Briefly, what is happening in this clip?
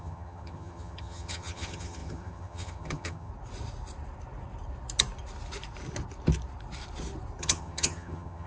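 A torque wrench and socket being worked onto a rear brake caliper bolt in a cramped space: scattered sharp metal clicks and knocks with light scraping and rubbing of the tool against the caliper.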